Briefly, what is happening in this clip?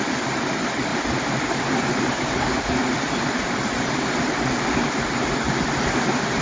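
Steady outdoor ambience from a nature field recording.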